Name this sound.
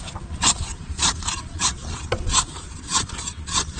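hand tool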